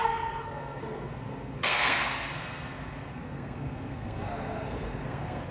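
A sudden loud hiss starts about one and a half seconds in and fades away over a second or so, over a steady low rumble.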